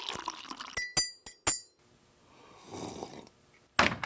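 Coffee pouring in a stream from a glass press pot into a ceramic mug, ending about a second in. Three sharp, ringing glass clinks follow, then a soft swell of low noise.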